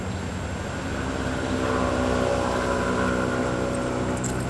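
A motor's steady hum, growing louder to a peak about two to three seconds in and then easing off, like an engine passing nearby.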